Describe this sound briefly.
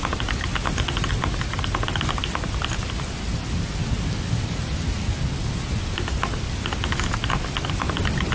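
Steady rain with bursts of computer-keyboard typing.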